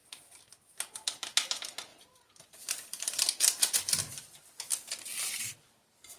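Paper baking-powder sachet crinkling and being tapped over a bowl as its powder is emptied out, in two spells of rapid crisp ticks, the second and longer ending a little before the close.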